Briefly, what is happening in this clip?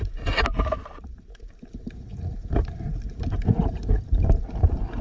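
Muffled underwater sound picked up by a submerged camera: low rumbling water movement that swells and fades, with scattered sharp clicks and knocks.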